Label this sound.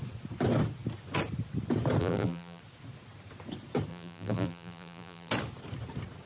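camper trailer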